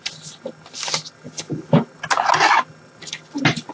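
Trading cards being handled at a table: scattered light taps and rustles, with a short scraping slide about two and a half seconds in.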